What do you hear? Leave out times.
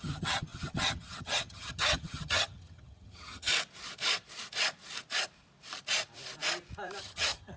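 Hand saw cutting through a wooden board in quick, even back-and-forth strokes.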